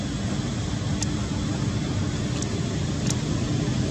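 Steady low rumbling outdoor background noise with a faint steady hum, crossed by three short high ticks, about a second in and twice near the end.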